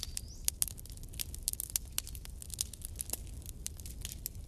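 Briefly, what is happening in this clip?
Wood fire crackling: frequent irregular sharp snaps and pops over a steady low rumble.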